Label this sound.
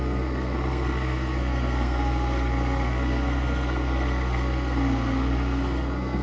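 excavator engine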